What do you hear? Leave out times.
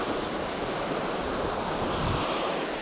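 Small ocean waves breaking and washing up a sandy beach, a steady surf hiss, with wind rumbling on the microphone.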